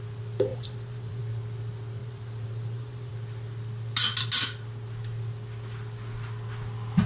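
Kitchen utensils knocking against a stainless steel mixing bowl: a faint tap about half a second in, two sharp clinks close together about halfway, and a duller knock near the end, over a low steady hum.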